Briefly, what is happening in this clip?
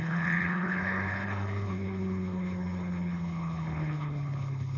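MV Agusta F4 inline-four sportbike engine heard from the rider's seat, its pitch rising and falling repeatedly as the rider accelerates and rolls off the throttle through a run of bends.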